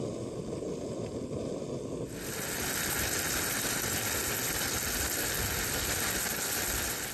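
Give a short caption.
Metal clinks and scrapes of utensils on camping cookware over a low wind rumble on the microphone.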